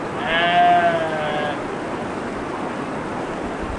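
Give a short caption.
A goat bleating.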